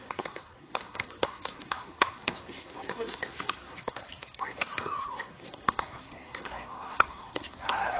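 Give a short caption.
Pickleball paddles hitting a plastic ball in rallies, sharp pocks at irregular intervals all through, with people's voices in the background.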